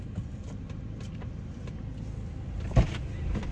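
Low steady rumble of a car idling, heard from inside the cabin. A single sharp thump comes about three seconds in, with a few faint clicks around it.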